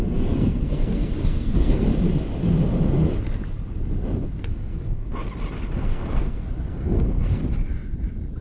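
Wind buffeting an action camera's microphone during a tandem paraglider flight: a loud, uneven low rumble that swells and eases throughout.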